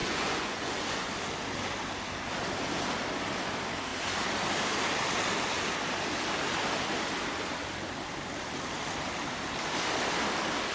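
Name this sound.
wind and waves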